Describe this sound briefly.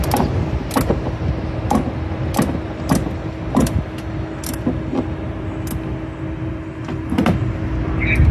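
Hands handling a plastic compartment cover under the windscreen cowl, giving a series of sharp, irregular plastic clicks and knocks, about a dozen, over a faint steady hum.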